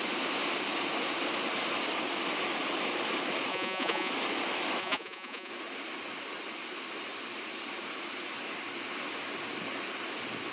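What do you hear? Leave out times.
Steady roar of Iguazu Falls, a loud, even rushing of heavy falling water.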